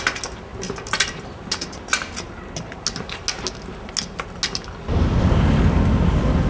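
Tip of a blind man's white cane tapping on stone paving: sharp, irregular clicks about two a second. About four and a half seconds in it cuts to steady street traffic noise.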